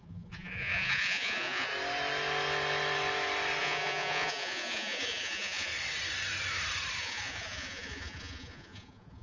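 Cordless 20-volt brushless 4.5-inch angle grinder with a kit wheel, run free: it spins up with a rising whine about half a second in and runs steadily for a few seconds. The trigger is then released and it winds down over about four seconds. The owner hears it as the cheap wheel being unbalanced and throwing the shaft off quite a bit.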